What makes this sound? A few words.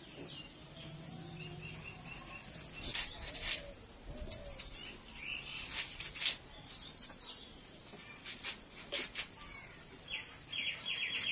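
goat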